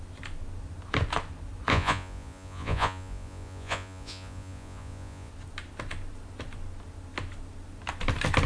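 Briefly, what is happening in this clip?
Computer keyboard typing: irregular keystrokes in short runs with pauses, over a low steady hum.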